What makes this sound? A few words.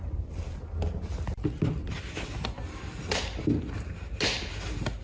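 kitchen utensils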